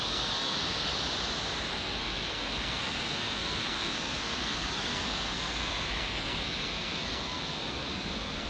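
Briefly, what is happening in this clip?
River water pouring over a weir: a steady, even rushing.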